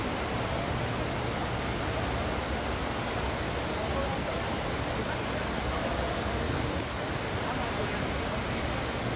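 FlowRider sheet-wave machine running: a thin sheet of water is pumped at speed up the ride surface, making a steady, even rushing noise.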